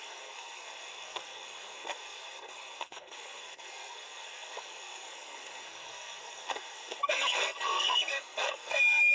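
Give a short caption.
Portable FM radio hissing with static and scattered crackles while a homemade FM transmitter's trimmer capacitor is turned.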